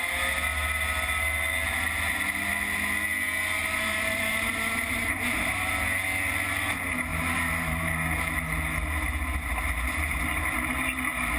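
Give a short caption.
Racing pickup truck's engine heard from inside its cabin at full racing load, its revs rising and falling through the gears and corners.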